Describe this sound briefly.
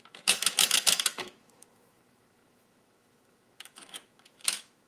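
3D-printed circular sock knitting machine being cranked: its needles clatter through the cam in rapid bursts of clicks.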